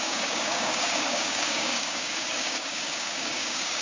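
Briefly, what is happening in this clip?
Heavy rain pouring steadily in a thunderstorm.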